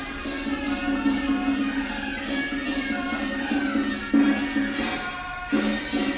At Temple Square, Puja
Sony PCM D50+ Soundman OKM II
Gushan District, Kaohsiung City, Taiwan